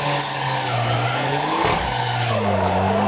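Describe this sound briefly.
Dodge Caliber SRT-4's turbocharged 2.4-litre four-cylinder revving hard during a front-wheel burnout. The revs rise and fall again and again.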